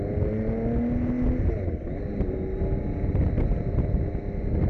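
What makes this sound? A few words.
motorcycle engine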